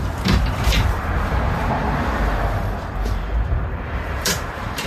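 A few light clicks and knocks from a camper's bench-seat storage being handled, over a low rustle of handling; the sharpest click comes about four and a half seconds in.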